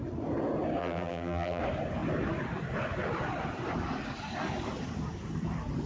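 Distant military jet flying past, its engine noise a steady, fairly loud rumble, with wind buffeting the microphone.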